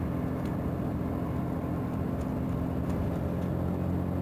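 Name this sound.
bus engine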